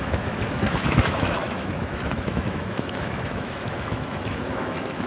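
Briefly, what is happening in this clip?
Wind buffeting the phone's microphone at the open waterfront: a steady, uneven rushing noise with a deep rumble.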